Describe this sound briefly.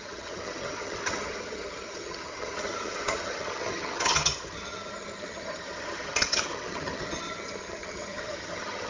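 Electric hand mixer running steadily, its beaters churning a thick flour mixture in a stainless steel bowl.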